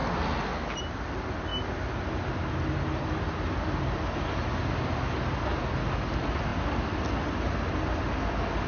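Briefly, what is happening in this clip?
Norfolk Southern-led freight train's diesel locomotives running as the train approaches, a steady low rumble.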